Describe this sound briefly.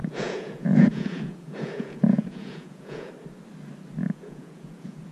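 A hiker's footsteps crunching through snow, with hard breathing close to the microphone.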